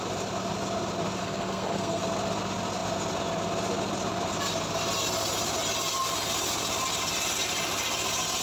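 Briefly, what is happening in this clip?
A homemade engine-driven circular saw bench (srekel) cutting a mahogany slab into boards.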